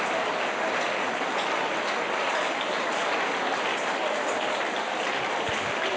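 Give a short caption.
A large congregation praying aloud all at once: a steady, dense babble of many voices with no single speaker standing out.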